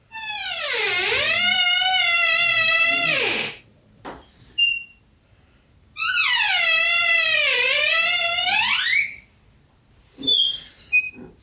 Sound effects > Objects / House appliances
DOORCreak-Samsung Galaxy Smartphone Master Bathroom, Squeaks Nicholas Judy TDC
Master bathroom door squeaking and creaking.